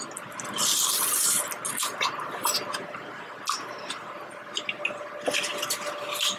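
Someone eating sauce-coated corn on the cob close to the microphone: a short hiss of sucking about a second in, then wet chewing with scattered mouth clicks and smacks.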